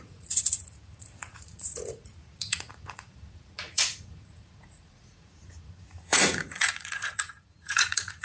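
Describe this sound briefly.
Hard plastic toy egg capsule and small plastic packets being handled and opened: irregular sharp clicks, snaps and crinkles, with a few louder snaps scattered through.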